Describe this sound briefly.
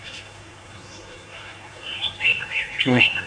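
Red-whiskered bulbuls singing and calling in short, scattered bursts of chirpy phrases.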